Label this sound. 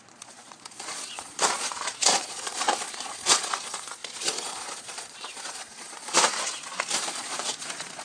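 footsteps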